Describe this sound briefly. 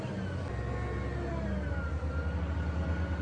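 Caterpillar 990 wheel loader's diesel engine heard from inside the cab, revving up and down again and again under working load, with a whine that rises and falls with the revs.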